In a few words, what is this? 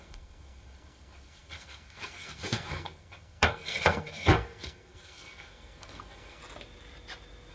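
rotary tool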